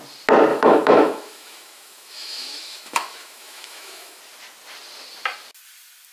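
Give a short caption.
Rubber mallet striking a particleboard shelf panel to seat it onto its wooden dowels.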